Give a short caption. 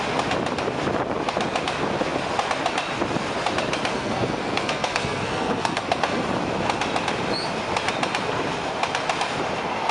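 Diesel-hauled container freight train passing close by.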